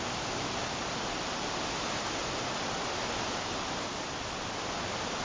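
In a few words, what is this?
waterfall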